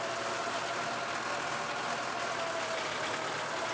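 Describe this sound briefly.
Massey Ferguson tractor's diesel engine running steadily under load while driving a rotary tiller, with a steady high whine over the engine noise.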